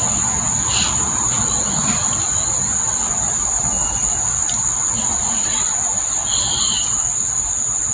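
An insect chorus of crickets or similar insects: one steady, high-pitched trill with no change in pitch. Two faint, brief sounds come about half a second in and near the end.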